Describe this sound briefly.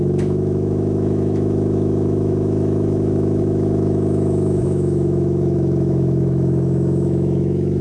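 Car engine idling through a dual-tip exhaust, heard close at the tailpipes.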